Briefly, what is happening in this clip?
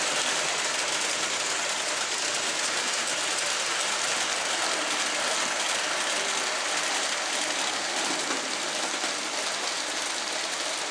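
Model railway locomotive running steadily while hauling a long train of wagons, its electric motor and gears whirring and the wheels rattling over the track with a continuous hissing clatter.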